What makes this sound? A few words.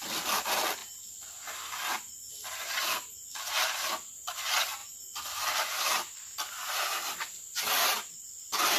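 trowel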